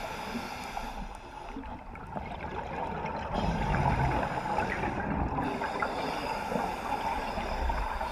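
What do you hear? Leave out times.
A scuba diver breathing through a regulator underwater.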